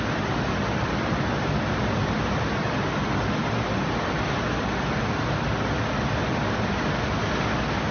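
Rooftop air-conditioning units running: a steady rushing noise with a low hum underneath.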